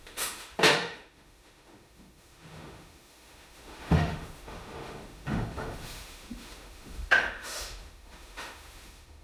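Wooden blocks knocked and scraped against the top of a wooden plinth: a handful of separate loud knocks and short scrapes, a second or two apart.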